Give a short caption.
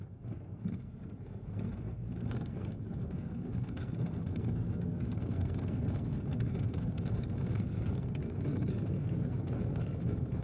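Car cabin noise while driving slowly over a cobblestone street: a steady low rumble from the engine and tyres, with a constant patter of small knocks and rattles from the uneven stones.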